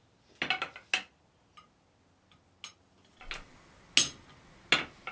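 Hammer tapping a cold chisel against a cold square mild-steel bar on an anvil, scoring a mark into it: about ten sharp metallic clinks at uneven intervals, some in quick pairs.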